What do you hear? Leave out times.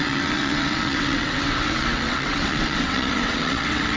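Supermoto motorcycle engine idling with small throttle blips that make the note waver, heard close up through a camera mounted on the bike.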